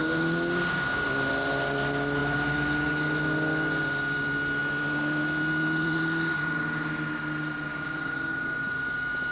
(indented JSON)
{
  "title": "Taczaka, Szczecin, Poland",
  "date": "2010-11-21 16:30:00",
  "description": "At the pedestrian crossing.",
  "latitude": "53.43",
  "longitude": "14.50",
  "altitude": "22",
  "timezone": "Europe/Warsaw"
}